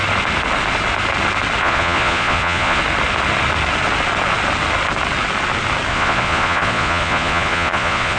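Loudspeaker monitor of a locust's nerve-cord recording at rest: a steady static hiss with a few faint scattered clicks and no large spikes, because the eye is not being stimulated.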